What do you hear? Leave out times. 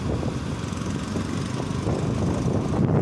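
Motorcycle riding at highway speed: steady wind rushing over the microphone over the engine and road noise.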